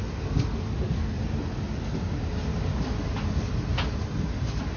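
A moving passenger train running on the track, heard from the doorway of its coach: a steady low rumble with a few sharp clicks from the wheels.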